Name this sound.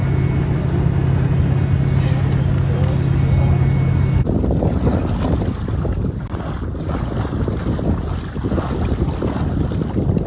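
wind and water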